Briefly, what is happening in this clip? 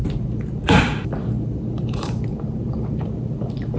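Close-up chewing and crunching of a spoonful of yogurt topped with crushed crunchy bits.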